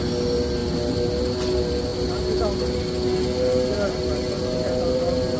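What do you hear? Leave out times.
Automatic glue-laminating toilet paper making machine running: a steady hum of several tones with a high whine above.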